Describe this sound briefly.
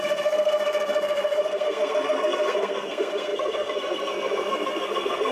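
Warco WM180 mini lathe running with a 16 mm twist drill turning in the chuck, boring through an aluminium block.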